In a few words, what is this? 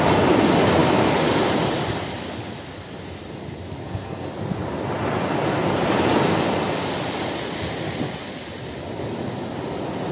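ocean waves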